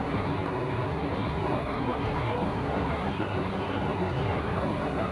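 Heavy truck's diesel engine running steadily, an even unbroken rumble.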